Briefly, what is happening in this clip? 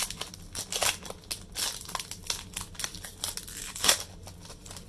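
Foil wrapper of a Pokémon booster pack being crinkled and torn open.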